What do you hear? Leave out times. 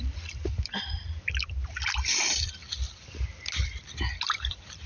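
Hands splashing and squelching in a shallow muddy puddle and wet mud, in irregular bursts, with a few louder sloshes.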